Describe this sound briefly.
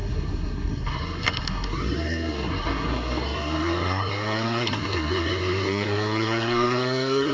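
Sport motorcycle engine heard from on board.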